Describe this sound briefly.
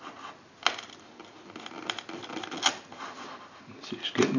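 Wood chisel levering and paring waste out of a sawn slot in a thin wooden box side: light scraping with a few sharp clicks and cracks as wood fibres split away.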